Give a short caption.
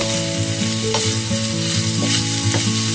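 Shredded chicken frying and sizzling in a stainless steel pan, stirred with a wooden spoon that taps and scrapes against the pan.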